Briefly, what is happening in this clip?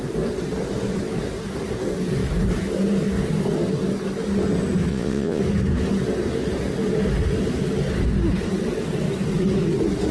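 Amusement ride car running along its elevated track: a steady mechanical rumble.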